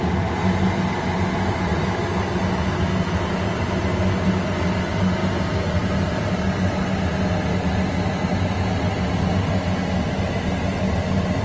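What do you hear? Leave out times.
Okamoto surface grinder running steadily with a low drone, as the chuck is swept under a dial test indicator.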